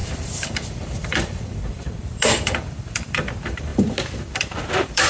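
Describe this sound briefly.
Scattered light metal clicks and taps from a torque wrench and socket being handled and fitted onto a suspension bolt.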